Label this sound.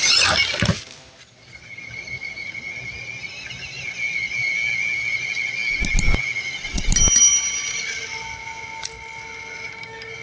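RC car motor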